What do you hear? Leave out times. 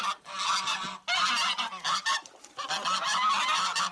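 Domestic geese honking.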